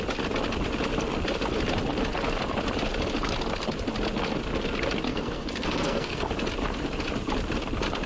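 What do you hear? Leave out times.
Electric mountain bike riding over a rough, stony trail: a continuous rush of tyre noise over gravel, with many small rattles and knocks from the bike.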